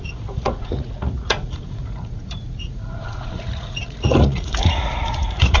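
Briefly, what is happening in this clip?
Scattered clicks and knocks over a low, uneven rumble: handling noise from an angler working a rod and reel and moving about an aluminum boat while fighting a sturgeon.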